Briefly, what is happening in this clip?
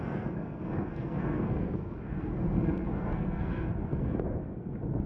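A Boeing 737-300's two CFM56-3B1 turbofan engines at takeoff thrust: a steady jet roar as the airliner climbs away.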